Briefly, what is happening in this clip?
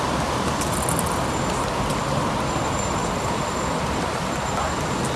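City street ambience: a steady rumble of passing traffic with a general outdoor hum and no single event standing out.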